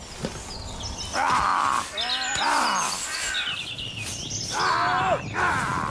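Birds calling in woodland: a run of short calls that rise and fall in pitch, loudest about one and a half seconds in.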